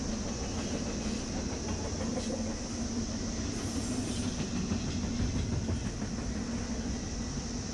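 Double-stack intermodal freight cars rolling over a railroad bridge: a steady rumble of steel wheels on rail with rhythmic clickety-clack.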